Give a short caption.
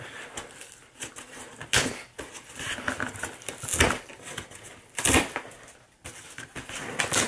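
Cardboard shipping box being torn and pulled open by hand: flaps scraping and crinkling, with irregular sharp cracks and a few louder ripping stretches.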